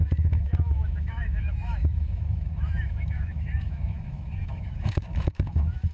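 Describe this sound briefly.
Garden pulling tractor driving at low speed, its engine and wind on the onboard microphone making a loud low rumble.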